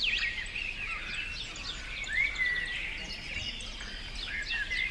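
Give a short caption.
A flock of small seed-eating songbirds chirping busily at a feeder, with many short overlapping chirps and trills.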